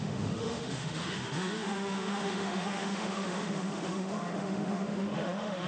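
A pack of motocross bikes accelerating past close by, many engines revving at once and overlapping, their pitch rising about one and a half seconds in, then pulling away.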